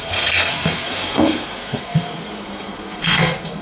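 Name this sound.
cat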